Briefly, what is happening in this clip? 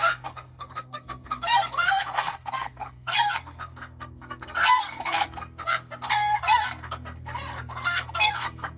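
Chickens of a Bengal fowl flock (grey junglefowl × domestic chicken crosses) clucking and calling, with rooster crowing among the calls.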